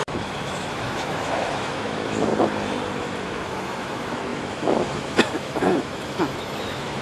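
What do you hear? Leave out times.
Road traffic noise heard from a moving scooter: a steady rush of engines, tyres and wind.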